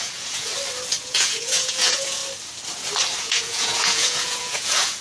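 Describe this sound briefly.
Bubble wrap rustling and crinkling as it is unwrapped and pulled along by hand.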